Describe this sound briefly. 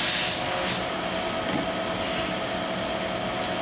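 Enclosed CNC machine used for machining knife blades, running with a steady hum and a few constant whines.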